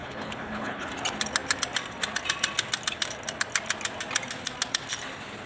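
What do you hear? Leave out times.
Runs of quick metal clicks as a tractor's front-axle steering knuckle and hub are worked on by hand with a tool.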